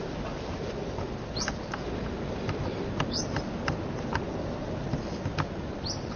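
Small sharp clicks from the controls of a Sony HX1 compact camera being worked, about nine spread irregularly, as the manual exposure settings step through values. Three short, high chirps that drop in pitch come through about one and a half seconds in, midway and near the end.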